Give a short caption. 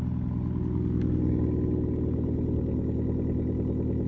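A 2006 Mazda 3's 2.3-litre four-cylinder idling steadily after a cold start, through an exhaust with the resonator and muffler deleted but both catalytic converters kept.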